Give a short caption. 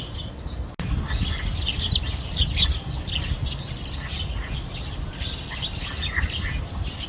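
Small birds chirping in quick, high, short calls, coming in bouts with brief pauses, over a steady low rumble.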